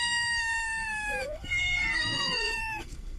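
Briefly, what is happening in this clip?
Domestic cat meowing: two long, drawn-out meows.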